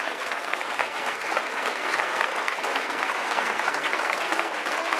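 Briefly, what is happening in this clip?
Sustained applause from a hall full of schoolchildren, breaking out sharply as the singing stops and carrying on steadily.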